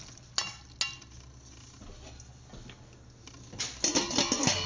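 A wooden spatula knocks twice against a stainless-steel pot. Near the end a steel lid clatters down onto the pot and rings on.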